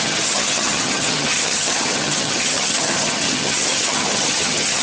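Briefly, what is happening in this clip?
Automatic wire mesh welding machine for 5–12 mm construction (BRC) mesh running in production: a steady hiss with a dense run of quick clicks and clacks as it welds and advances the mesh.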